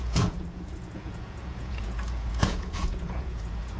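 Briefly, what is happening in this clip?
A potato forced through a lever-action french fry cutter's blade grid: metal clacks and scraping from the cutter's plunger and frame.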